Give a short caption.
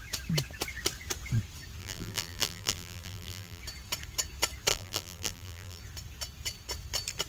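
A machete blade cutting and shaving at a wooden stick: a fast, irregular run of sharp wooden clicks and scrapes.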